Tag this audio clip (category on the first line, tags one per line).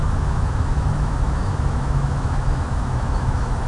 Soundscapes > Nature
field-recording
natural-soundscape
nature
phenological-recording
raspberry-pi
soundscape